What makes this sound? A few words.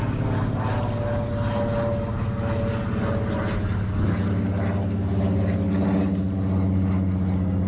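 engine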